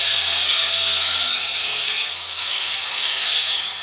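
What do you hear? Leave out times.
Power grinder grinding a cab mount spacer, its motor pitch sagging and recovering as it bites.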